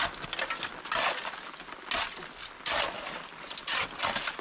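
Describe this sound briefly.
Short-handled shovel digging into wet, muddy soil.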